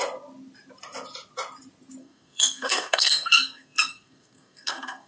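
Lovebirds' beaks and feet clicking and clinking against the metal wire bars and perch of their cage, with a burst of louder, ringing clinks about two to three and a half seconds in.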